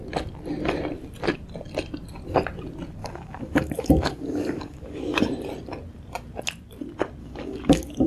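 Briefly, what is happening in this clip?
Close-miked chewing of sushi: soft, wet mouth sounds with rapid sticky clicks throughout.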